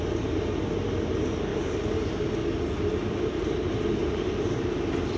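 Steady low rumble of a double-decker bus running and its road noise, heard from inside on the upper deck.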